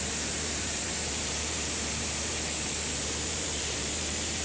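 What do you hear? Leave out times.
Cabin noise of a Beechcraft Duchess in flight: the steady drone of its twin piston engines and propellers, heard from inside the cockpit.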